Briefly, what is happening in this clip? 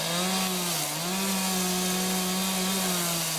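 Two-stroke chainsaw cutting into an upright log at high revs in three long passes, the engine note dipping briefly between them.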